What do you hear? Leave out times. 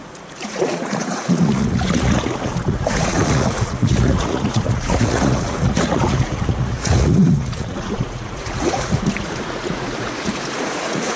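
Water rushing and splashing around a kayak being paddled through moving water, with wind buffeting the microphone.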